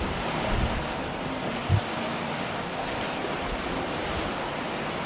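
Sea water rushing and splashing past a sailing catamaran under way, with some wind on the microphone. There is a single low thump about one and a half seconds in.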